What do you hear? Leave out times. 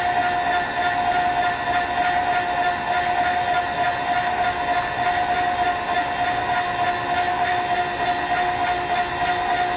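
Steady mechanical whine over a hiss from a running machine, holding one pitch without a break.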